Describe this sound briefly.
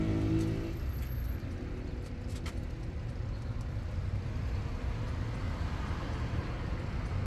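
Street traffic: a steady low rumble of vehicle engines, with one vehicle passing close by.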